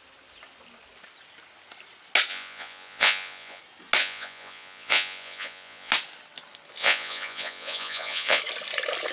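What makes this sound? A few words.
machete on coconut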